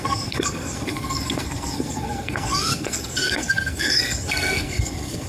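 Small birds chirping and whistling: many short, high, falling chirps and one long slow falling whistle, with a few sharp clicks scattered through.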